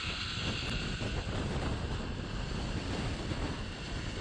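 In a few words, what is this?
zip line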